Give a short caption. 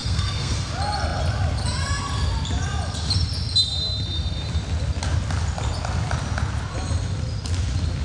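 Sound of a basketball game in a gym: a ball bouncing on a hardwood court and players calling out to each other, over a steady low rumble of the hall.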